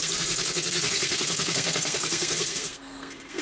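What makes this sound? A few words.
wood lathe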